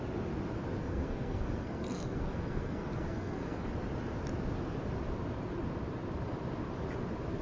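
Steady rush of river water flowing, with a few brief faint clicks, the clearest about two seconds in and again near the end.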